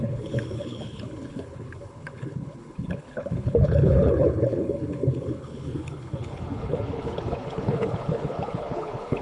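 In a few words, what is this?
diver bubbles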